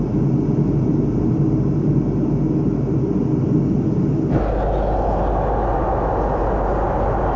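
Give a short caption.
Airbus A330 airliner in cruise heard from inside the cabin: a steady drone of the engines and rushing air.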